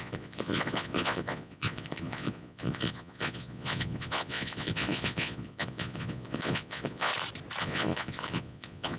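Small plastic bags of toy building-block pieces being handled and opened: irregular crinkling with many light clicks of plastic.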